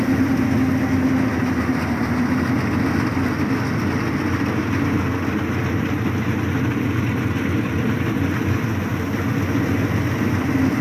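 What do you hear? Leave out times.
Yanmar YH880 rice combine harvester working in the crop, its diesel engine and threshing machinery running with a steady drone.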